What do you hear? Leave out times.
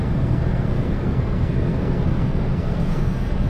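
Steady low drone of an airliner cabin in flight.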